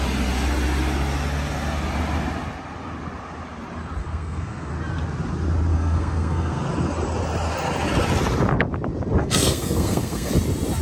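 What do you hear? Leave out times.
Outdoor street noise.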